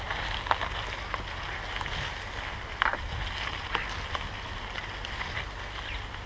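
Scott Scale 970 mountain bike rolling along a forest singletrack: a steady low rumble of the ride, with a few sharp clicks and knocks as the tyres and frame jolt over bumps in the trail.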